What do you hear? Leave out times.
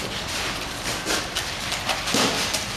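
Plastic packaging crinkling and rustling as it is cut open with a knife and unwrapped on a stainless-steel table, with a few sharp knocks of things set down on the steel top.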